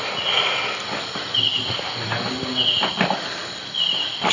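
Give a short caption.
Screwdriver turning a screw into the sheet-metal frame of an LCD backlight panel.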